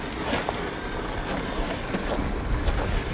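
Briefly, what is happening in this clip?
Radio-controlled scale crawler truck driving over rough ground.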